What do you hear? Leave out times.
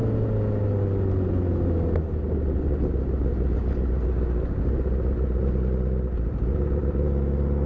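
Motorcycle engine running on the move.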